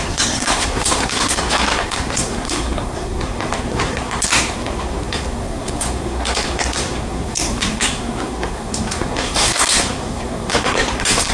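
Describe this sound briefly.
Parchment baking paper crinkling and rustling in irregular bursts as it is lifted, rolled and pressed around a sponge cake roll.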